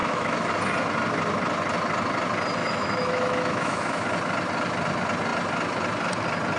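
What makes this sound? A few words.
bus engine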